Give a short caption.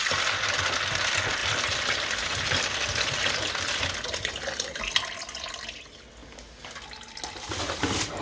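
Kitchen tap running into a plastic bowl of black-eyed beans in a stainless steel sink as the beans are washed by hand, the water stopping and starting.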